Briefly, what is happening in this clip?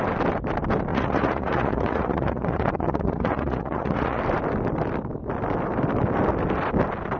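Wind buffeting the microphone: a loud, steady rumble and rush that rises and falls in gusts.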